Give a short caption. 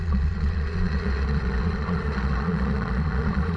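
Zetor tractor's diesel engine running steadily as the tractor drives along the road, heard close up. An oncoming tractor passes close by.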